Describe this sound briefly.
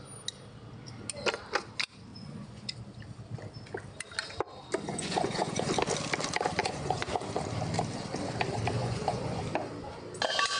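A metal spoon clinking against a small stainless-steel pot as spices are spooned into a chaat mix with light taps.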